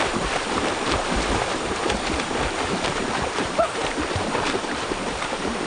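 Water splashing and sloshing without a break, full of small quick splashes.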